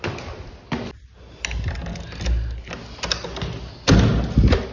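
Thuds and knocks of heavy grocery bags being hauled up to an upstairs flat, the loudest thud about four seconds in.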